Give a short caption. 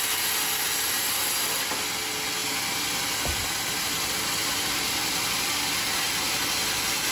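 Homemade circular-saw sawmill running steadily.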